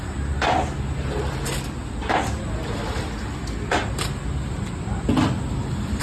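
Stiff dried leaves crackling and knocking against aluminium tins as they are laid over tins of chenna mixture: a handful of sharp, short clicks and knocks, the loudest near the end, over a low steady background rumble.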